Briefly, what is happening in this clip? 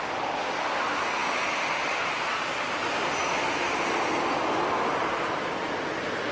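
Street traffic.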